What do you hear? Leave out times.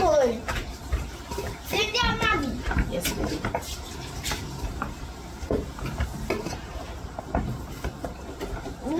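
A young child's voice talking in short spurts.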